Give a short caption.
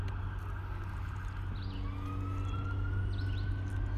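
Steady low hum of traffic under a highway overpass.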